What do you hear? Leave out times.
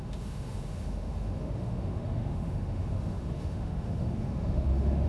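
Car driving in city traffic, heard from inside the cabin.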